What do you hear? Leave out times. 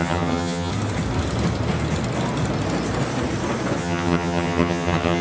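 Wild Mouse roller coaster car running along its steel track, a steady rolling noise.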